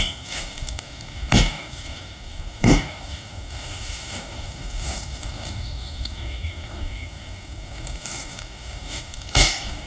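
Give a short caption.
Double-bit axe chopping into the trunk of a standing pine.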